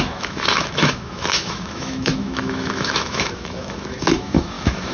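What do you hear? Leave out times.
Fingers squishing and poking a thick purple slime with small foam beads close to the microphone: about ten sharp, wet pops and crackles at uneven intervals as air pockets in the slime burst.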